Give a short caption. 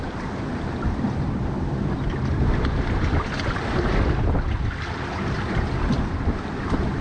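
Seawater surging and sloshing through a narrow gap between boulders, with wind buffeting the microphone in a steady low rumble.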